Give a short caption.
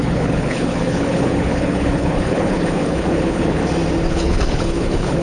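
Inside the cabin of a 2003 Orion 07.501 VII diesel city bus under way: its Detroit Diesel Series 50 engine and Allison transmission run with a whine that slowly shifts in pitch, over road rumble and occasional rattles.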